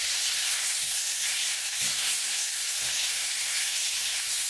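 Meatballs and freshly added diced onion sizzling in oil in a nonstick frying pan while being stirred with a spoon: a steady, even frying hiss with a few soft bumps from the stirring.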